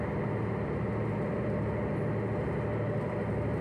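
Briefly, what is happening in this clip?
Engine of the Hakone sightseeing cruise ship Victory running steadily under way, heard from inside the passenger cabin: a constant low drone with a regular throb underneath.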